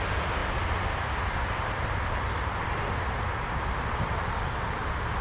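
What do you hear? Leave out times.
Steady outdoor background rumble and hiss, strongest low down, with no distinct events.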